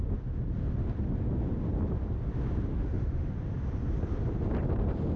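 Heavy wind buffeting the microphone, a loud, steady low rumble with no clear engine note above it.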